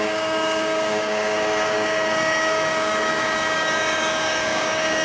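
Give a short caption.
Router in a router table running at full speed with a flush-trim bearing bit, trimming excess oak veneer flush with the leg stock: a steady motor whine over a rushing hiss.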